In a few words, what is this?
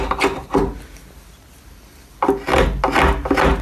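drawknife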